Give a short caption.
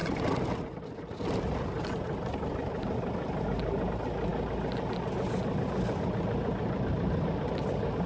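Light aircraft's piston engine being started: the starter turns it over in a quick series of pulses.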